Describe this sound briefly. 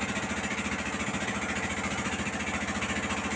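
A fishing boat's engine running with a fast, steady knocking.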